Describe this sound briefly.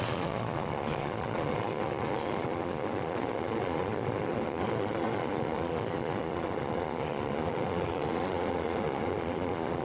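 A Seoul Subway Line 3 GEC chopper-controlled 3000-series electric train pulls into an underground station and runs past along the platform, slowing with a loud, steady rumble of wheels on rail and some clicking over rail joints.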